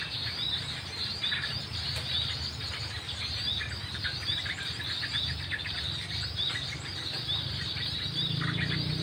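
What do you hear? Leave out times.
Small birds chirping and calling in a dense, continuous stream over a steady high insect drone.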